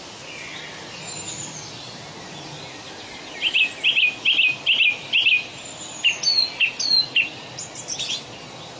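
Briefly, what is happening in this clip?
Birds calling in a forest over a steady background hiss.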